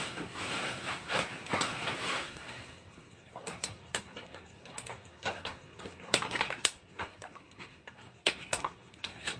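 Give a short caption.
Firewood crackling and popping in an earthen wood-fired stove.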